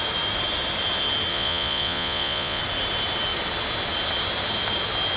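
Jet engines of a jet-powered semi truck running steadily at high power: a loud, even rushing noise with two high, steady whines on top.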